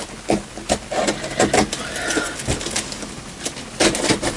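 Large cardboard guitar shipping box being handled and pulled at: scattered knocks, taps and scrapes of cardboard, the loudest a sharp knock about four seconds in.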